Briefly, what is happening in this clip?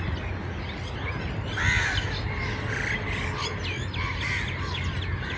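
Crows cawing on and off, with scattered fainter bird chirps over a low steady rumble.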